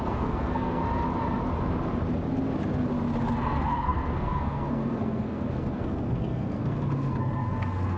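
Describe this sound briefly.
Mazda 3 MPS's turbocharged 2.3-litre four-cylinder heard from inside the cabin under hard track driving, its revs repeatedly climbing and dropping through gear changes. High-pitched tyre squeal wavers over it through the corners.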